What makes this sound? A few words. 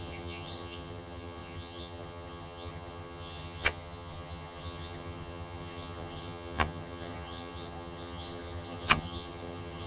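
birds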